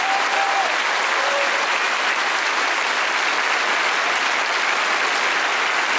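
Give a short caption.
A large congregation applauding steadily.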